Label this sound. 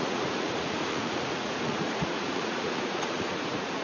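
outdoor ambience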